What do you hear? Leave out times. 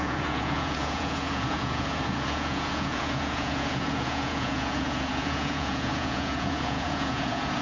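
1979 Johnson 100 hp two-stroke V4 outboard idling steadily.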